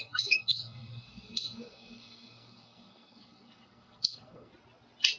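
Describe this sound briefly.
PVC pipe cutters clicking and snapping as they cut through a 5/16-inch poplar dowel.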